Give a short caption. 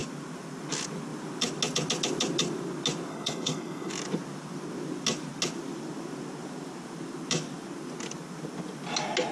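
Socket ratchet clicking in short quick runs as the bottom swingarm bolt of an ATV's chain adjuster is snugged tight.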